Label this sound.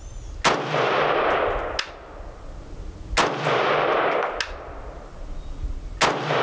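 rifle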